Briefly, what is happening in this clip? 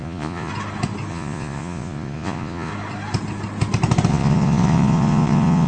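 Riding lawn mower's engine idling steadily, with a few light clicks.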